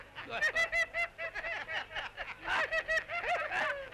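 A group of men laughing in two bouts of pulsing ha-ha laughter, the first about half a second in and the second near three seconds.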